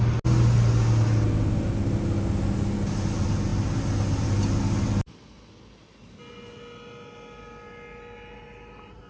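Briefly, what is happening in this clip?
Truck engine running steadily while crawling in traffic.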